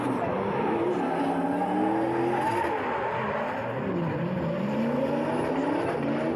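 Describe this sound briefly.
Two drift cars in a tandem run, their engines revving hard with the pitch rising and falling again and again as they slide sideways with tyres spinning and smoking.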